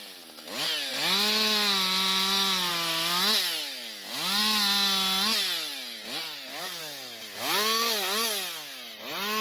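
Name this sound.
chainsaw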